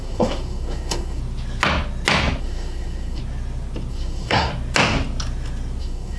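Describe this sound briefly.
Hammer blows on a wooden pad block, driving wooden window trim into the dado of a window sash.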